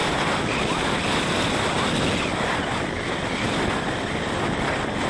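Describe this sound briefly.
Steady rush of wind over the microphone of a camera mounted on a Parrot Disco fixed-wing drone gliding with its motor off.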